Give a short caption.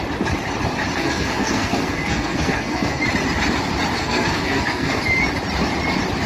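Freight train of tank wagons rolling past at steady speed: a continuous rumble with the clickety-clack of wheels over rail joints and a few faint wheel squeals.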